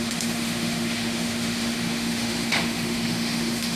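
Frog legs in a foil pan on a gas grill sizzling, a steady hiss with a low steady hum beneath it, and a sharp click about two and a half seconds in.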